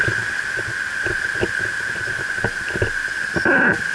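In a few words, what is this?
handling noise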